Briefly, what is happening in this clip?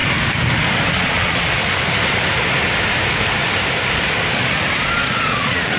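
Heavy downpour in a summer hailstorm: a steady, dense hiss of rain falling.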